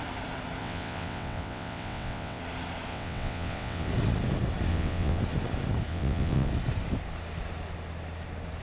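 Boat engine running at a steady hum while the boat moves over choppy river water. Wind buffets the microphone in gusts from about three and a half seconds in, easing near the end.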